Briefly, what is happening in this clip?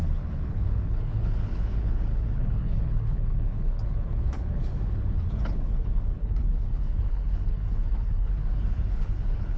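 Cab interior of an Isuzu NLR light truck under way: its diesel engine runs steadily under the road and tyre noise, with a few faint clicks here and there.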